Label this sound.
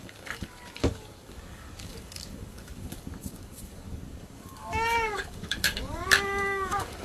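cat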